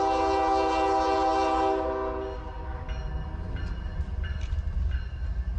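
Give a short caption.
An approaching Union Pacific diesel locomotive sounds its multi-chime air horn in four blasts, three long and a shorter fourth, over a steady low engine rumble that grows louder.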